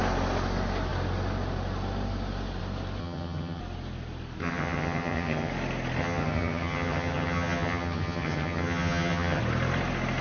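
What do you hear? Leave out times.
Kubota compact tractor engine running steadily as the tractor drives along a woodland trail.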